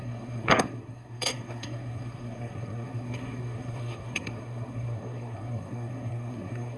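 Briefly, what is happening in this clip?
A metal spoon knocking and clinking against a plastic mixing bowl as oil and spices are stirred.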